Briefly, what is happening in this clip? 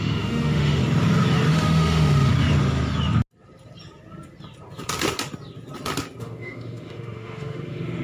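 A gamecock's wings beating in quick, repeated bursts as it leaps and strikes at a hanging target, with sharp knocks among the flaps.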